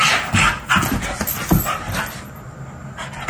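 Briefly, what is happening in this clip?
Two dogs play-wrestling.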